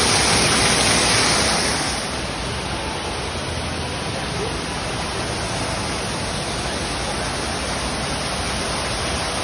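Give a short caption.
Ornamental waterfall pouring down a rockwork wall and splashing into a pool: a steady rush of falling water.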